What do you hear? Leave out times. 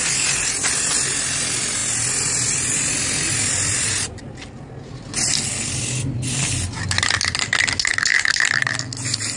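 Acrylic aerosol spray paint can hissing in long bursts, with several short breaks between passes.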